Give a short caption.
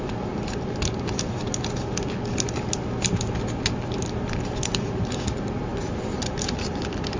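Hard plastic parts of a model kit clicking and scraping against each other as they are handled and pressed together by hand: many small, irregular clicks.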